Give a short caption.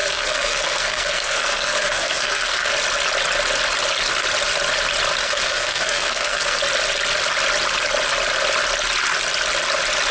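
Steady hiss of heavy rain during a thunderstorm, even and unbroken.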